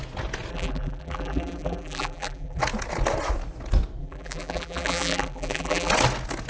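Clear plastic wrap crinkling and rustling as hands pull it off a zippered fabric carry case. The crinkling is irregular and grows louder and busier about four and a half seconds in.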